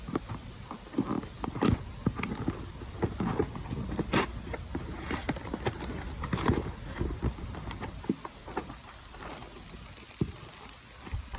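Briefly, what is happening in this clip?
Handling noise from cardboard boxes of car parts being opened and rummaged through close to the phone: scattered knocks, taps, scrapes and rustles.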